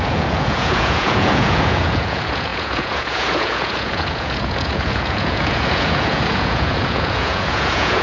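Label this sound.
wind and water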